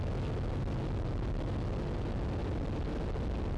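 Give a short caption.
Aircraft engine and propeller noise heard inside the cabin of a jump plane: a steady, very loud drone that overloads the microphone.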